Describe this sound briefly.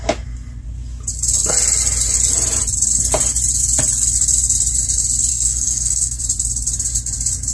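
Rattlesnake rattling its tail.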